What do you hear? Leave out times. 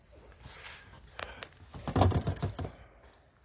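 A ring-pull tin of wet cat food being opened.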